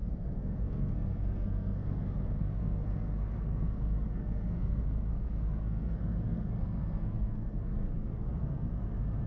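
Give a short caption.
A motor vehicle's engine running with a steady low drone, with a few faint ticks along the way.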